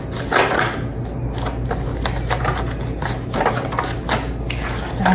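A deck of paper cards being shuffled by hand: a run of soft flicking clicks with a few sharper snaps, the sharpest about half a second in. A woman starts speaking near the end.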